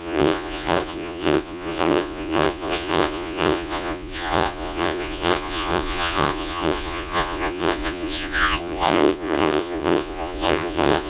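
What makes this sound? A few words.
ice crunching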